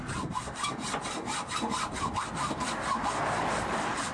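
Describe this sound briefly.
Hacksaw sawing through the metal chest rail of a horse float in fast, continuous strokes.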